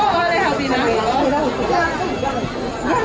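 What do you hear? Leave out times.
Chatter of several people talking in a busy street market, overlapping voices with no clear words.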